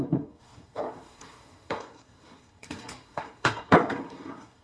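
Plastic Baofeng UV-5R handheld radio and its charging cradle being handled on a wooden table: a string of knocks and clicks, the loudest about four seconds in as the radio is stood on the tabletop.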